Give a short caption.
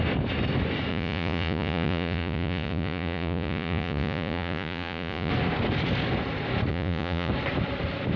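Motor vehicle engine and road noise at driving speed, with wind noise on the microphone.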